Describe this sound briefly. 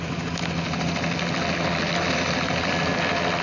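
Bell 206B JetRanger helicopter lifting off.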